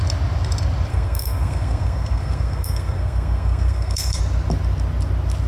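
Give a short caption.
Scattered small metallic clinks and ticks of a hand socket ratchet and wrench on the steel bolt and nut of a Cessna 150 nose gear strut's torque links.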